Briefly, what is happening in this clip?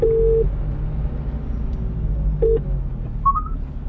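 A telephone ringback tone rings in double pulses.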